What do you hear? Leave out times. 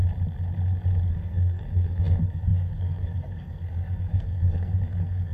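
Steady low rumbling drone of a vehicle travelling along a dirt forest track, picked up by an action camera's microphone.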